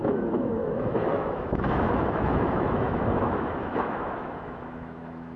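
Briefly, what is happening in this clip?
Felled factory chimney crashing to the ground after demolition blasting: a long noisy crash as the stack hits and breaks up.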